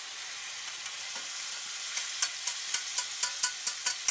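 Curry sauce poured into a hot wok of chicken and vegetables, sizzling steadily. About halfway through, a run of quick sharp taps, about four a second: the metal saucepan and spatula knocking against the wok.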